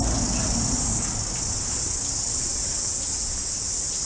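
Insects chirring steadily in a high, even hiss over a low background rumble.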